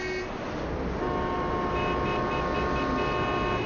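Car horns honking in a traffic jam over the steady noise of engines and tyres: a short toot at the start, then long held horn blasts, with a few quick beeps about two seconds in.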